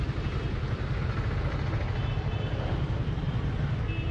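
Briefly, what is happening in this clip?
Dense city traffic heard from a motorcycle crawling through a jam: a steady low engine rumble, with vehicle horns honking again and again.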